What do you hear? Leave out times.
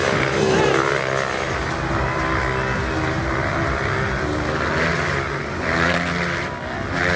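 Motorcycle engines revving inside a steel globe of death, their pitch rising and falling over and over as the riders circle the sphere.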